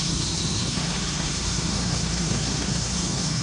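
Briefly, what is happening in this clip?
Wood-Mizer LT35 bandsaw mill running steadily, its engine driving the band blade through a log as the head travels along the cut.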